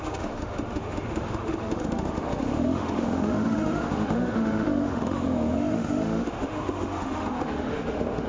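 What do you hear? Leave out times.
Dirt bike engine running under way, its pitch rising and falling over and over as the throttle is opened and closed.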